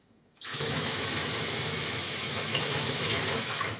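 Cordless drill boring a pilot hole into the grout line of a tiled wall. The drill starts about half a second in, runs steadily for about three seconds and stops just before the end.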